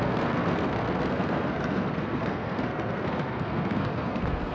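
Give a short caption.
A large fire burning with a steady rush and many small sharp pops.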